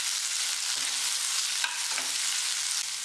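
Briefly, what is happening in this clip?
Small onions, garlic and chopped tomatoes sizzling in hot oil in a non-stick pan while being stirred with a spatula.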